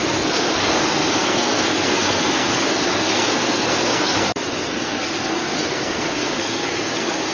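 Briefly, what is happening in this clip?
Steady rain falling on trees and foliage, an even hiss. It jumps in level at several cuts between clips.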